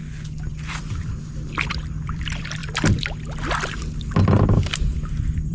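Knocks and small water sounds from a plastic kayak being handled on the water. There is one sharp knock about three seconds in and a louder clatter about four and a half seconds in.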